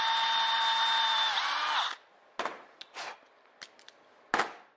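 A small power drill running steadily with a whine, its bit cleaning out the hole in a freshly welded steel standoff, then spinning down and stopping about one and a half seconds in. Several sharp metal clicks and knocks follow as tools and parts are set down on the steel bench.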